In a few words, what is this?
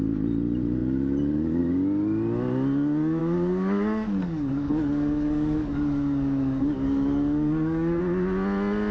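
motorcycle engine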